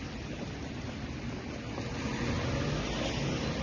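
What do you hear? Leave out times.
Steady rumbling background noise of a busy market, with no distinct events.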